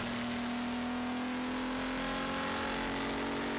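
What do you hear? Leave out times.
Palmer Jaguar JP-LM race car heard onboard at speed: the engine's note rises and falls through the lap, jumping in pitch a few times at gear changes. Heavy wind rush fills the open cockpit.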